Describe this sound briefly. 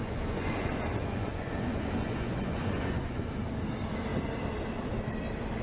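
Intermodal freight train's cars passing at speed: steady, loud rumble and clatter of steel wheels on the rails.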